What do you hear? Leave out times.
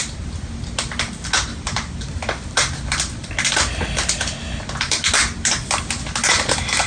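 Pokémon booster pack's foil wrapper crinkling and cards being handled: irregular faint crinkles and clicks.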